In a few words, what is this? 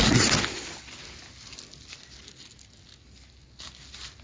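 undergrowth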